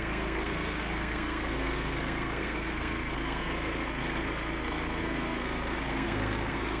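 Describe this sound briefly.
Small gasoline engine of a Woodland Mills portable bandsaw sawmill running steadily.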